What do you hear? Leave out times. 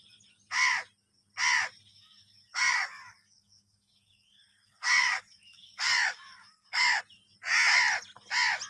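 House crows cawing over and over.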